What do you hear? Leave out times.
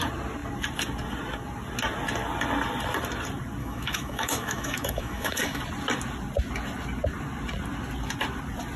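Irregular clicks and taps of a cat's paws and claws batting at a hard plastic pop-up mouse toy, about a dozen sharp ones spread unevenly through.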